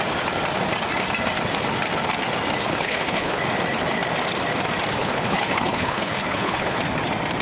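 Narrow-gauge freight cars and a wooden caboose rolling past on the rails, a steady clatter and rumble of wheels on track that eases off slightly right at the end as the last car goes by.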